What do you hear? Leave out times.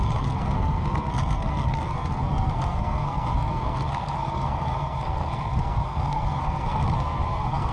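Steady rush of wind and tyre noise picked up by an action camera mounted on a road bike rolling along pavement.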